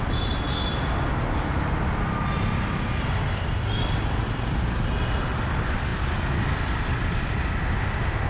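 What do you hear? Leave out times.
Steady road traffic heard from a moving car: a continuous low rumble of engines and tyres.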